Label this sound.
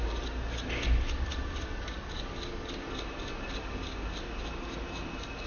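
brush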